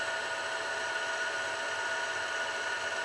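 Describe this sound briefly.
Milling machine's cutter taking a surface cut across a cast aluminium block: a steady high whine over a rough cutting noise.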